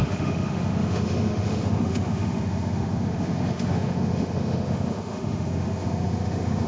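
Low, steady rumble aboard a fishing boat at sea, its engine running, with wind buffeting the microphone.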